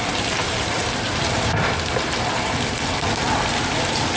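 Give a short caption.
Large fire burning.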